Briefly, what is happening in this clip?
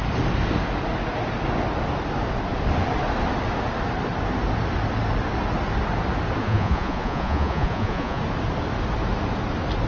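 Train running on the elevated railway overhead.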